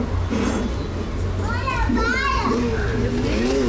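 Young children's voices exclaiming and chattering without clear words as they play, loudest in the second half, over a steady low hum.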